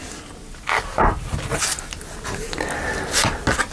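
Tarot cards being handled and laid down on a cloth-covered table: a few soft taps and rustles, the loudest a thump just over a second in.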